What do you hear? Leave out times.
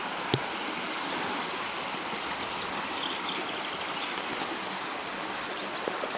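Water of a small spring-fed stream running steadily, with birds chirping faintly now and then.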